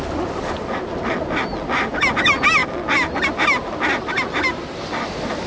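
Recorded penguin calls: a quick run of short, honking, braying calls that is densest about one and a half to two and a half seconds in and fades out near the end, over a steady wash of background noise.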